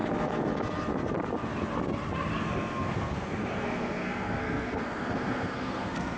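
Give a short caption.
Toyota Cressida MX83's 1JZ straight-six engine held at high revs while the car drifts, heard from well across the track with wind buffeting the microphone.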